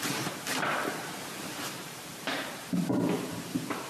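Several light knocks and clunks, spaced irregularly, as heavy cast iron lathe leg castings are handled and set down on a bench.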